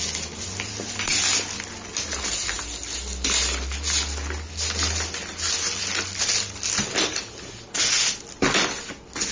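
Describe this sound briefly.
Clear plastic wrapping crinkling and rustling as it is pulled off and handled around a square delivery backpack, with a few sharp knocks as the bag is turned over.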